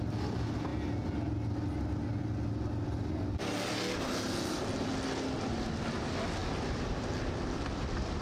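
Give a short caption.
Dirt-track stock cars: first a steady low engine drone from cars rolling slowly.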